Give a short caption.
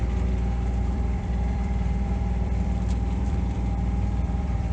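Diesel engine of a JCB telehandler running steadily, heard from inside its cab as it drives along.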